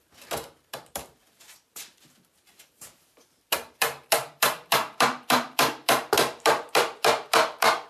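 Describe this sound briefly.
Hand work on a wooden hand-powered band saw's upper wheel assembly, heard as clicking and knocking.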